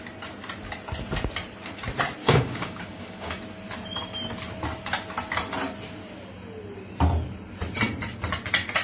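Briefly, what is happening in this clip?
A metal spoon stirring beaten eggs and sugar in a ceramic bowl, clinking and scraping against its sides in many quick taps, stirring until the sugar dissolves.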